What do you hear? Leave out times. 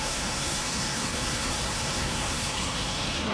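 Steady hum and hiss of distant city traffic through an open window.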